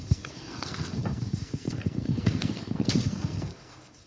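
Handling noise from sheets of paper being shuffled in the same hand as a handheld microphone: a run of irregular soft clicks and rustles that dies away near the end.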